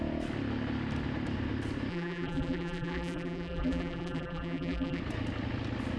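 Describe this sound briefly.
Dirt bike engine running under way, revving up and falling back several times.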